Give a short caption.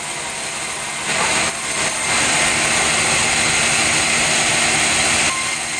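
Sawmill vertical band saw running steadily while a log of durian wood is fed through it and sawn lengthwise into planks.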